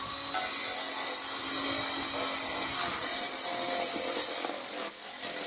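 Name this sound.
power saw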